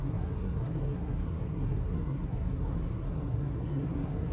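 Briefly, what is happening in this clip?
Helicopter turbine and rotors spooling up.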